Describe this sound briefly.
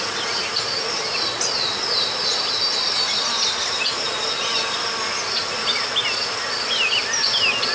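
Pencil scratching on paper in short quick strokes, coming in bursts. Behind it runs a steady high, evenly pulsing trill like a cricket's.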